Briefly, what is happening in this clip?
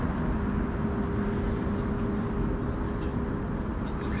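Steady road-traffic noise with a constant hum running underneath.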